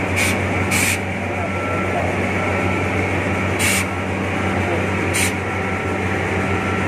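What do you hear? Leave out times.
Oxy-acetylene cutting torch flame hissing steadily, with a low hum beneath and four brief sharp high-pitched sounds.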